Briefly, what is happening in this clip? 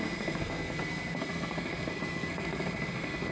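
Steady drone of a helicopter's engine and rotor, with constant high-pitched whines over a low hum.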